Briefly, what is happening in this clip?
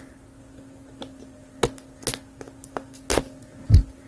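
Hands handling small toy packaging.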